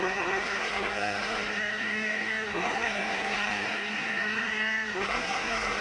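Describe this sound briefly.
Yamaha R6 600 cc inline-four racing engine heard from onboard.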